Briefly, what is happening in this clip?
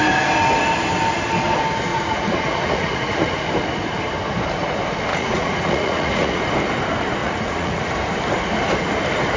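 Electric multiple-unit train running past close by.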